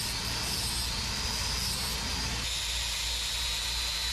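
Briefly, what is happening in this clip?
Electric angle grinder running steadily while grinding.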